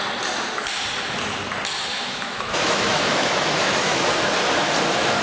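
Table tennis rally: a quick series of sharp clicks as the celluloid ball strikes the paddles and the table. A little under two and a half seconds in it switches to a steady, louder wash of splashing water from a swimmer doing front crawl in an indoor pool.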